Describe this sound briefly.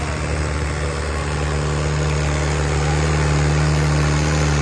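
Modified 5911 tractor's diesel engine running hard under load through a tall open exhaust stack, a steady deep engine note.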